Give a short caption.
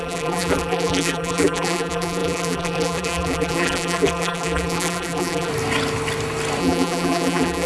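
Ferrets and a cat licking vitamin paste from a squeeze tube.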